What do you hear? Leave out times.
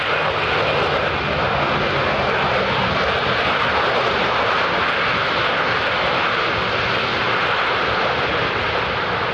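Ilyushin Il-62 jet airliner landing, its four rear-mounted jet engines heard throughout. A whine falls in pitch as it settles onto the runway.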